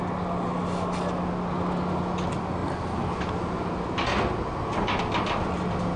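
Steady hum of engine-room machinery with a constant low tone, and two sharp knocks, the first about halfway through and the second near the end.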